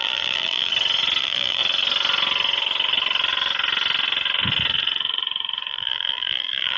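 Skew chisel cutting a spinning spindle of wet wood on a wood lathe: a steady hissing cut over the lathe's running hum, which cuts off suddenly near the end.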